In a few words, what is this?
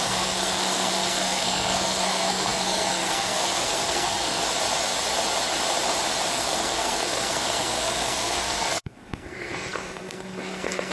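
background hiss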